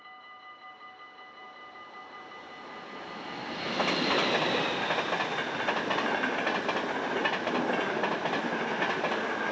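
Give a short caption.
Dutch level-crossing bell ringing rapidly and steadily.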